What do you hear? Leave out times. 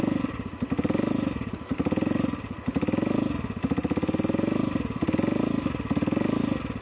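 Motobi 125 Imperiale Turismo's horizontal single-cylinder four-stroke engine running at a standstill on a 3D-printed PP20 carburetor.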